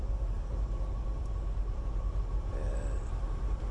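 Steady drone of a semi truck's diesel engine and tyre noise, heard inside the cab at highway speed, with a brief low murmur about three seconds in.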